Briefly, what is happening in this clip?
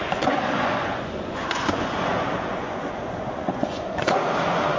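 Skateboard wheels rolling on smooth concrete, broken by repeated sharp pops and clacks as the board is popped and landed, over and over, in nose manual nollie flips out.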